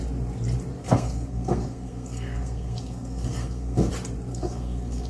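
Wooden spatula stirring a thick corn and tomato sauce in a cast-iron skillet: a few faint wet scrapes and squelches, about a second, nearly one and a half and three and a half seconds in, over a low steady hum.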